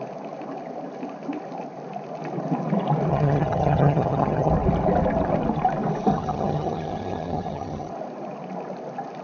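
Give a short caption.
Scuba diver breathing through a regulator underwater: a short hiss on each inhale.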